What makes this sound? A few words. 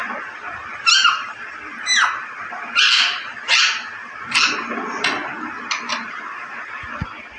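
parrot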